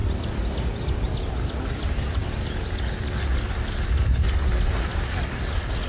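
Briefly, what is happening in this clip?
Wind buffeting the microphone.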